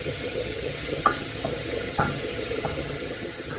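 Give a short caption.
Chopped mushrooms sizzling in a stainless steel pot while a wooden spoon stirs them, with a few knocks of the spoon against the pot.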